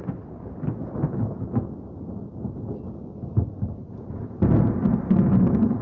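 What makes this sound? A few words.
rumble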